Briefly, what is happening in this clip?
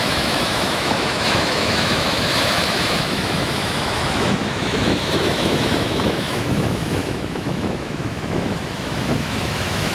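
Small waves breaking and washing up on a sandy lake beach, a steady surf, with wind buffeting the microphone.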